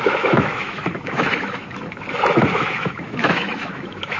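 Oars of a rowing boat dipping and pulling through water, a splashing stroke about every two seconds over a steady wash of water.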